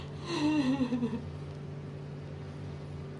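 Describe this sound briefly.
A woman crying.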